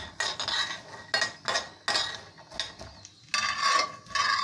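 A spoon stirring oiled chickpeas in a heavy-bottomed frying pan, with a run of clicks and scrapes against the pan. About three and a half seconds in this gives way to a steady rasping scrape.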